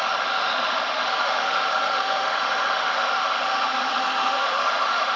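Electric-driven hydraulic pump of a Liebherr 956 RC model excavator running with a steady whine while its arm moves slowly.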